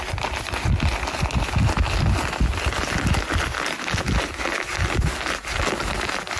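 Nylon pump sack being rolled and squeezed by hand to push air into an inflatable sleeping pad: irregular rustling and crinkling of the fabric, with frequent low bumps from handling.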